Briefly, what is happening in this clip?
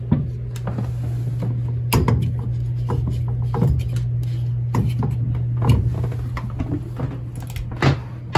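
American Standard VorMax toilet flushing.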